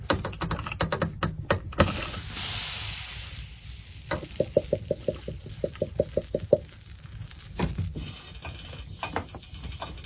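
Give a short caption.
Cookware and food being handled on a wood stove.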